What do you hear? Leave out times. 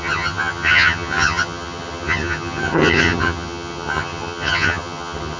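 Distant birds calling: many short calls in irregular groups over a faint, low steady background.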